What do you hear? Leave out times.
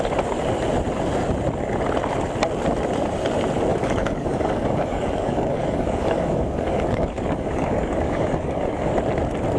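Wind buffeting the microphone of a camera on a mountain bike riding fast down a rough gravel and dirt track, a steady loud rumble, with the Nukeproof Mega's tyres crunching over stones and scattered knocks and rattles from the bike.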